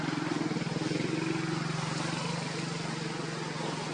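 A motor running steadily: a low, even engine hum that eases off slightly toward the end.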